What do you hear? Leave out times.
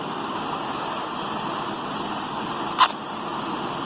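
Steady, even background hiss.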